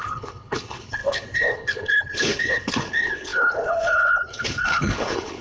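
Small hand hoe chopping and scraping into damp soil and leaf litter, a series of short knocks and scrapes, over a thin, wavering high whistle-like tone that stops about four and a half seconds in.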